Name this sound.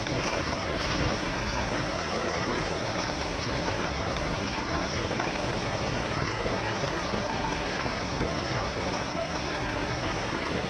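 river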